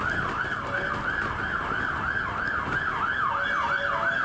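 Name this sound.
siren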